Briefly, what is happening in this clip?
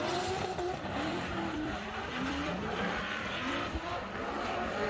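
Drift car engine revving hard, its pitch rising and falling over and over as the throttle is worked, with tyres squealing as the car slides sideways.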